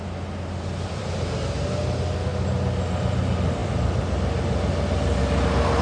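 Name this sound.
diesel locomotive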